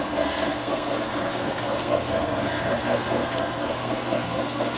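Steady indoor background noise: a constant low machine hum under an even hiss, with no distinct events.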